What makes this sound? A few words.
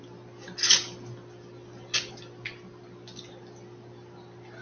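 crab shell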